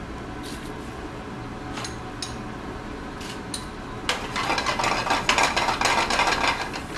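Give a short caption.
A few light clinks of utensils.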